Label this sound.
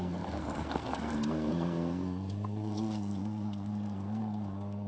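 car engine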